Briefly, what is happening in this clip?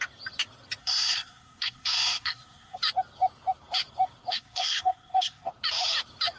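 Recorded lure calls of bitterns ('cò lép' and cinnamon bittern), played for night netting.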